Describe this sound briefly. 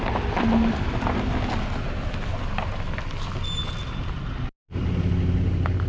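Toyota Sienna minivan moving slowly over a sandy dirt lot, a steady low noise with scattered small clicks from the tyres.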